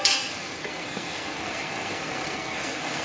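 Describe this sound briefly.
Steady workshop background noise with three short knocks and clatters as a railcar's detached brake hose, with its metal coupling head, is handled and set down on a steel tool cart.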